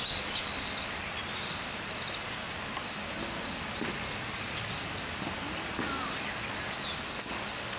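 Small birds chirping against a steady outdoor hiss: a few short high trills scattered through, then three short, high, falling chirps about a second apart near the end.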